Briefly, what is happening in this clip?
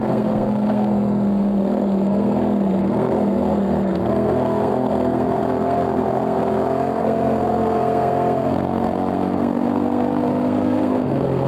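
Dirt-track hobby stock race car's engine heard from inside the cockpit at racing speed, running hard and loud. Its pitch falls and climbs again several times as the car laps the oval.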